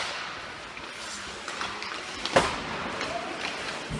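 Ice hockey play: a steady scraping hiss of skates on the ice, with sharp stick-and-puck knocks. The loudest is a hard crack about two and a half seconds in.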